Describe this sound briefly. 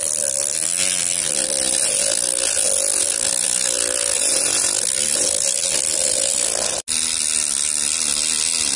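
Small battery-powered motor fitted with a sandpaper drum, running steadily while sanding the edges of 6 mm MDF boards, with the motor's hum and the scratchy rasp of sandpaper on board.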